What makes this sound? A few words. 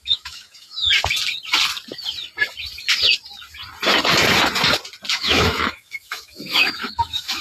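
rustling straw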